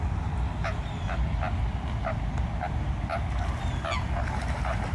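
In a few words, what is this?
waterfowl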